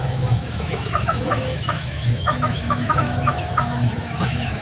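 Birds calling in a run of short, separate notes, several a second, from about a second in until near the end. A low steady hum lies underneath.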